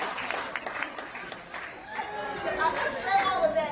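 Audience laughing and chattering after a joke; about halfway through, voices talking take over from the laughter.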